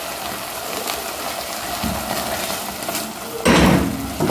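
Tomato sauce sizzling faintly in a saucepan on the stove while a wooden spoon stirs thick cream into it. About three and a half seconds in comes a single louder knock, followed by a few small clicks.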